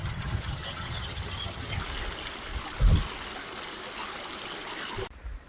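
A small stream trickling and splashing over rocks, with one low gust of wind on the microphone about two and a half seconds in. Near the end the water sound cuts off abruptly, leaving only low wind rumble.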